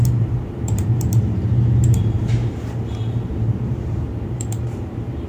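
Computer mouse button clicked in several quick pairs, double-clicks, over a steady low hum.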